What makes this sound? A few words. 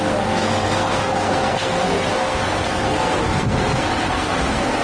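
ambient hum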